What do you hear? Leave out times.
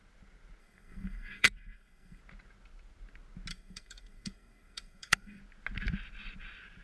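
Skis hissing through powder snow, with a low wind rumble on the microphone.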